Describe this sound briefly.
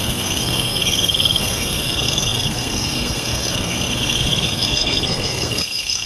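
Crickets chirping in repeated high bursts, with a steady background hiss that changes level abruptly a few times where the recording cuts.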